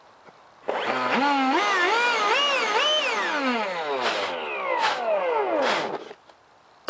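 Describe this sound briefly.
Crunching and rustling handling noises and a quick run of ticks.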